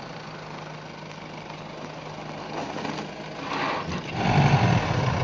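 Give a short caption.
Mercedes-Benz GLK 250 BlueTEC's four-cylinder turbodiesel running at low speed with a steady low hum as the SUV crawls over loose gravel, with tyre noise on the stones.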